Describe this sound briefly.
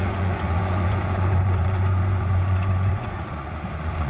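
Heavy diesel engines of crawler bulldozers and a loaded dump truck at work. The low engine note runs continuously, stepping up and down several times as the machines work.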